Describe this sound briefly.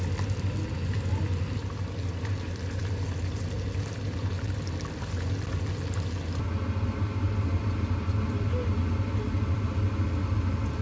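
Breaded chicken strips deep-frying in a saucepan of hot oil: a steady crackling sizzle over a constant low hum.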